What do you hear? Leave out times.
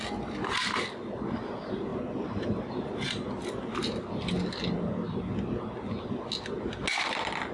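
Small spring-loaded plastic toy pistol being cocked and fired.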